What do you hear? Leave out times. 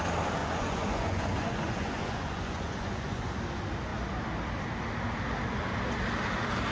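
Road traffic on a wide multi-lane city road: a steady mix of car and motor scooter engines and tyre noise, swelling several times as vehicles pass close by.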